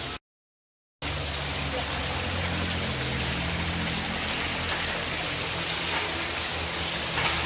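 Steady rushing noise with a deep low rumble, as heard inside a tunnel. The sound cuts out completely for under a second near the start.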